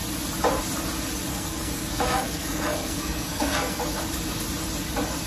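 Shrimp frying in a pan on a gas stove with a steady sizzle, and a utensil scraping and knocking against the pan about five times as they are stirred.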